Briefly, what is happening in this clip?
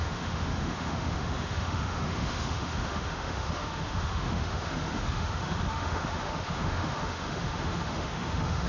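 Road and wind noise from a moving vehicle, heard from inside: a steady rushing noise over a low rumble.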